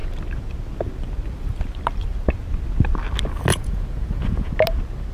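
Underwater sound heard through a submerged camera: a low rumble with scattered faint clicks and ticks, and one sharper click a little after four and a half seconds in.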